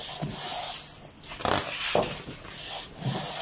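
Paper pages of a large thick-paper colouring book being turned one after another, several swishes in quick succession, with hands rubbing the pages flat.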